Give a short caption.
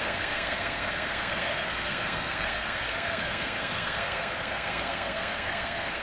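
Honda XR250 single-cylinder four-stroke dirt bike cruising at a steady speed, its engine running under wind rush on the camera microphone. The sound stays steady throughout.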